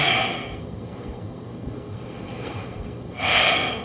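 A woman breathing audibly close to the microphone while holding a kneeling yoga stretch: two breaths, one right at the start and another about three and a half seconds in.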